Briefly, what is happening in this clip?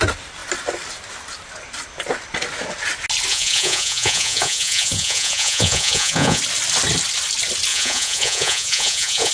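Scattered knocks and clatters.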